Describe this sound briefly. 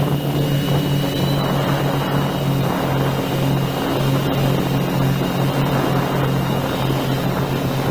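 Multirotor drone's motors and propellers buzzing steadily.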